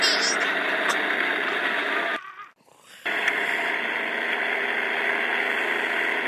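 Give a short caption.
Recorded tractor engine running, played back loud from a tape recorder.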